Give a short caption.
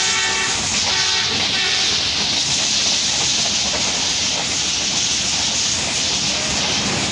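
A diesel locomotive's multi-tone horn sounds from the head of the train.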